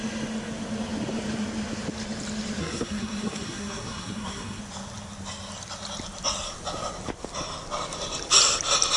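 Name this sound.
engine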